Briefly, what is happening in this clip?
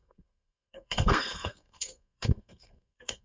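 Long-handled ratchet loosening the connecting-rod cap bolts on a Ford 4.6L two-valve V8's bottom end: scattered sharp metal clicks and ratchet ticks.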